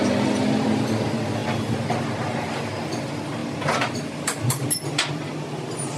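Large metal lathe running with a steady low hum, with a few sharp metallic clinks about four to five seconds in as its tool post and carriage are handled.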